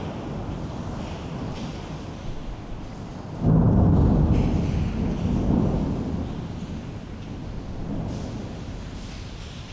lipari, s.bartolomeo - thunder and rain
thunderstorm, seeking shelter in the cathedral
Lipari ME, Italy, 19 October 2009